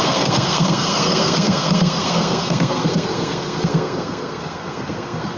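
Miniature railway train running on its track: a steady low rumble with irregular sharp clicks and knocks from the wheels and rails. It eases off and gets quieter after about three and a half seconds.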